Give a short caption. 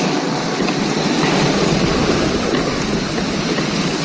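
Steady wind on the microphone and choppy water lapping against a plastic fishing kayak's hull, with a few short sharp knocks or clicks.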